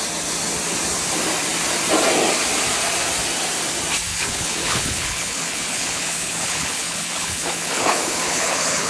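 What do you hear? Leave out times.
Greenworks Pro 3000 psi electric pressure washer spraying through a 40-degree tip.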